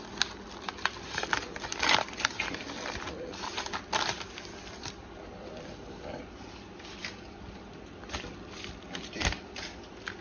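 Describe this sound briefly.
Padded mailers being handled: the torn yellow paper envelope and a black plastic bubble mailer rustling and crinkling as one is pulled out of the other.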